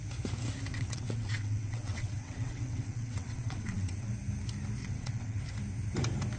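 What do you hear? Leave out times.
A steady low hum with a few scattered light metallic clicks as the hydraulic brake booster's 12 mm mounting nuts are worked loose by hand and tool.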